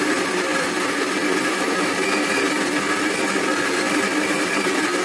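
Countertop blender motor running steadily at a constant pitch, churning frozen banana chunks and coconut milk into a thick ice-cream base.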